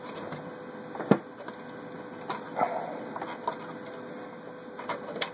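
Scattered clicks and knocks as a hand works at the top of a vintage Necchi Supernova sewing machine, taking out its pattern cam, with one sharp click about a second in. A faint steady hum sits underneath.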